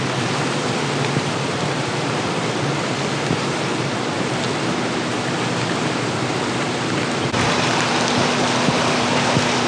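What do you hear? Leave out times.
Steady hiss of rain and wet street ambience with a low steady hum running under it, shifting abruptly in level a few times.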